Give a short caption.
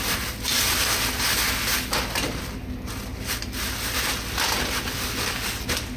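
Thin plastic bag crinkling in irregular bursts as it is handled around freshly roasted poblano peppers, with scattered light clicks and a steady low hum underneath.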